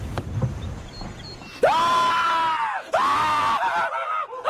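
A young man screaming with excitement: about two seconds in come two long, high-pitched screams of about a second each, then a shorter cry near the end.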